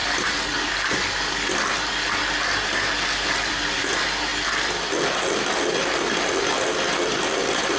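Electric hand mixer whipping cream in a glass bowl: the motor runs steadily while the wire beaters clatter with sharp clicks against the glass. The sound grows rougher in the second half as the cream thickens toward whipped.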